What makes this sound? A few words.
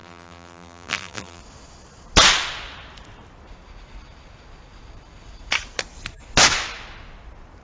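explosive dart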